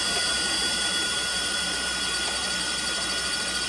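A 750-watt 48-volt DC e-bike motor spinning freely with no load, giving a steady high whine at constant speed.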